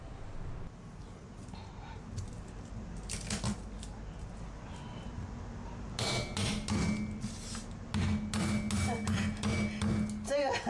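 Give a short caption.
Kitchen knife chopping garlic on a wooden chopping board.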